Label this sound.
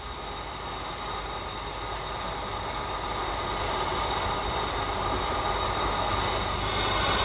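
steam locomotive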